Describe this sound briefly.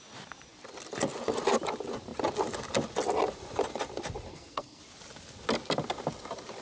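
Hands working in the battery compartment of a Traxxas Spartan RC boat hull while swapping its LiPo battery packs: irregular clicks, knocks and rattles of plastic, with a few longer rustles.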